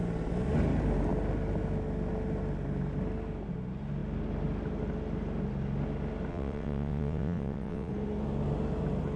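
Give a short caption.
Snowmobile engine running steadily just after starting, pulling a loaded gear sled.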